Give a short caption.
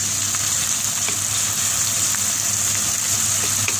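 Diced onion and tomato sizzling in oil in a frying pan, a steady hiss, with a spatula scraping and tapping against the pan every so often as they are stirred.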